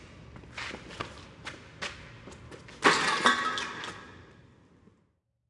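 Footsteps on a gritty concrete floor, walking off, then a sudden louder crash about two and a half seconds in that dies away over about a second.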